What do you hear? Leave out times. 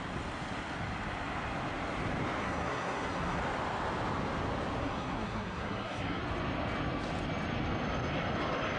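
Twin-engine wide-body jet airliner landing, its engines producing a heavy low rumble as it rolls out after touchdown.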